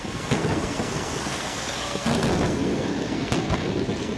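Aerial firework shells bursting: several sharp bangs, the loudest a little over two seconds in, over a steady low rumble.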